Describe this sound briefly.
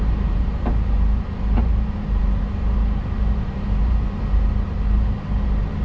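Volvo EC220 excavator's diesel engine running steadily, heard from inside the cab while the machine holds still.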